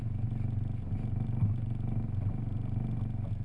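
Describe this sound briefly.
Outboard motor of a 20-foot skiff running steadily at low speed, with a few sharp knocks.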